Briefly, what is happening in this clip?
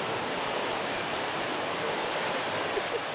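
Whitewater rushing down the concrete channel of a river rapids ride, a steady loud rush of churning water.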